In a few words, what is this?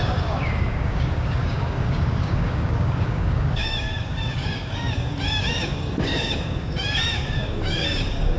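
monkey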